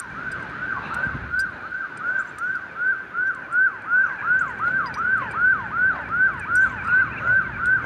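An emergency-vehicle siren on a fast yelp, its pitch falling in quick repeated sweeps about three times a second, pulsing louder from about three and a half seconds in.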